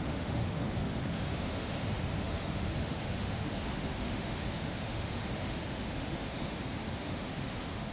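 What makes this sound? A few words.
ocean surf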